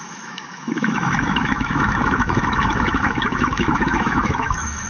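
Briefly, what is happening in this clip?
A scuba diver breathing through a regulator underwater, heard through a camera housing.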